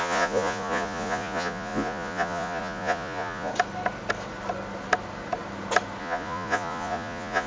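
Light rhythmic ticking, about two to three sharp ticks a second and slightly uneven, over a faint low hum.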